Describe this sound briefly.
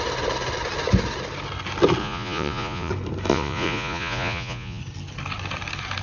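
Small electric motors and plastic gears of radio-controlled toy vehicles whirring steadily.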